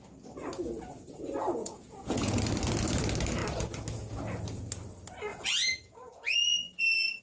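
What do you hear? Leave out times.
Alexandrine parakeets screeching.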